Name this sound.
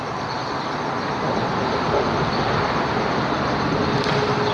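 road traffic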